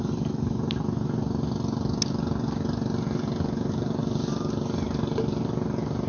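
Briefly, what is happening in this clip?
A steady engine hum with no change in pitch or level, under faint background voices of people talking.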